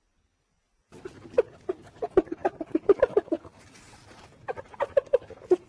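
Spotted hyena giggling: a rapid series of short staccato calls, about five a second, starting about a second in, breaking off briefly and then starting again.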